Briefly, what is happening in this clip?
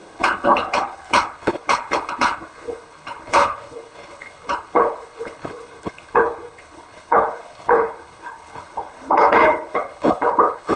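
A metal utensil clinking, knocking and scraping against a metal cooking pot in irregular strokes, each with a short ring, as food is added into the pot.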